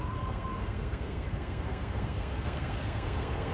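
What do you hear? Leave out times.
Road rumble and wind noise of riding in an open-sided electric rickshaw through city traffic.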